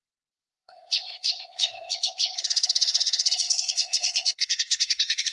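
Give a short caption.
A small songbird trilling.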